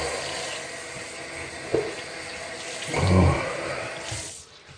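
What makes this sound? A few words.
water tap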